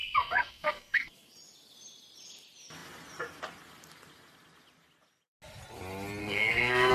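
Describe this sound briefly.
Cows mooing.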